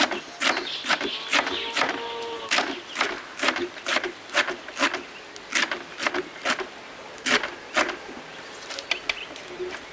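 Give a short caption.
Knife chopping fresh green herbs against a metal tray.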